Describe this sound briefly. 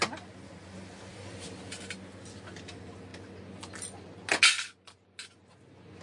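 Plastic body panels of a Honda PCX 125 scooter being handled and knocked into place, giving a few sharp clicks and knocks.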